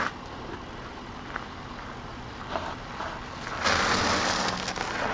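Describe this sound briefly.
Range Rover L405 crawling down a rock and dirt slope: tyres crunching and scraping over stone and grit in several swells.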